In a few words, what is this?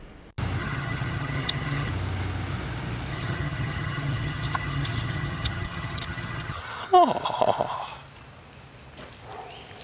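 urine stream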